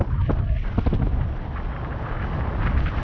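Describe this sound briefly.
Wind rushing over a hang glider's wing-mounted camera microphone in flight: a heavy, steady low rumble broken by irregular sharp thumps and pops as gusts buffet it.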